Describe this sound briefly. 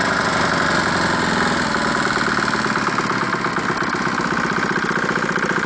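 Yanmar A2 single-cylinder diesel engine running with rapid, even firing beats.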